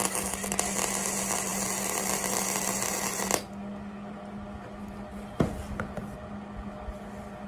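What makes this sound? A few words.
welder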